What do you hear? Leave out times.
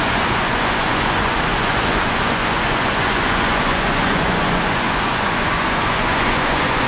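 Airbus A380-841's four Rolls-Royce Trent 970 engines on final approach, heard as a steady rushing noise that neither rises nor falls.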